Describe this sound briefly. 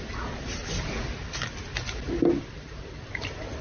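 Pomeranian chewing and biting a soft green onion pancake treat taken from a fork: bursts of small wet clicks and smacks.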